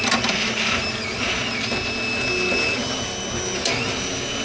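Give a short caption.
RepRap 3D printer's stepper motors whining as the print head moves back and forth laying down plastic, the pitch rising and falling with each move, with a few sharp clicks.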